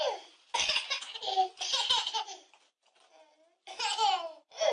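Toddler laughing in repeated bursts of high-pitched giggles, the pitch falling within each burst, with a short pause about two-thirds of the way through.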